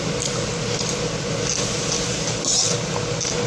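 Metal spoon scraping and clinking against a ceramic bowl in a few short, scattered clicks, the loudest about two-thirds of the way through, over a steady low hum.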